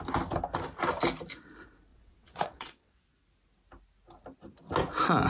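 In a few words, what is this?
plastic shell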